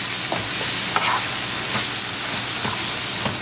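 Sliced ivy gourd (tindora) sizzling in oil and spices in a nonstick pan while a spatula stirs it. The spatula scrapes across the pan in about six short strokes over the steady sizzle.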